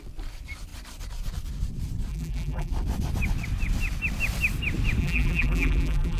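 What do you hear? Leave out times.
Sketching strokes scratching and rubbing on a drawing board, over a low rumble of wind on the microphone.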